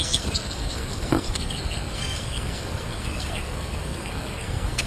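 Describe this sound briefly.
Several songbirds chirping and trilling in short phrases, over a faint low rumble.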